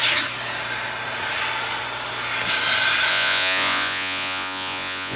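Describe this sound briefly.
Vacuum cleaner running steadily through a hose and narrow floor nozzle, sucking up clumps of dog hair along a hardwood floor edge. The rush of air swells and eases as the nozzle moves and catches hair.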